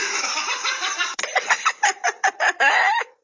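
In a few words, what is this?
cat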